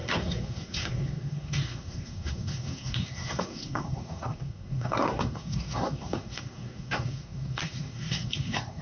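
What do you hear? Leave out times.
Light clicks, taps and rustles of red plastic measuring spoons, a plastic mica jar and a clear plastic cup being handled with gloved hands. Two short clusters of rapid clicking.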